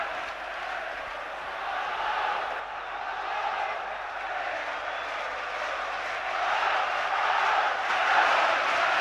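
A large, celebrating home football crowd in a packed stadium, a steady roar of voices that swells louder about six and a half seconds in.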